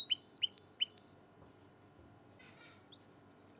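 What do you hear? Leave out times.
Domestic canary singing: long, fast, high trills alternate with runs of sharp, separate chirps.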